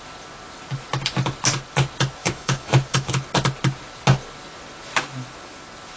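Sculpting tools and hands working a clay figure: a quick run of about fifteen sharp clicks and taps over some three seconds, then one more. This is the workbench's own sound, sped up with the footage.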